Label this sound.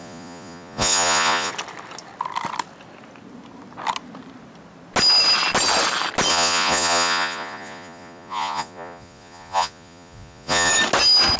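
handgun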